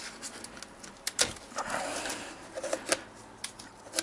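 Plastic cap and seal of a motor-oil canister being worked open by hand: a handful of sharp separate clicks spread over a few seconds, with scratchy rustling of the seal in between.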